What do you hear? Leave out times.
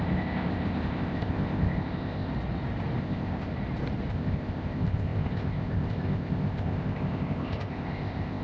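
Shinkansen bullet train heard from inside the passenger cabin while running at speed: a steady low rumble of wheels and track with a faint, steady high tone over it.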